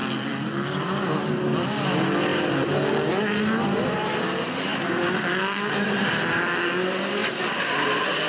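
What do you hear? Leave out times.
Drift cars' engines revving hard up and down with tires skidding and squealing on asphalt, several cars running together.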